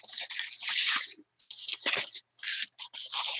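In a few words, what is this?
paper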